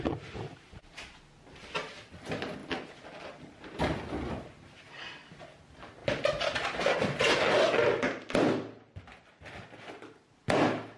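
Party balloons being handled and popped: rubbing and rustling, then a sharp pop about eight and a half seconds in and a louder one about ten and a half seconds in.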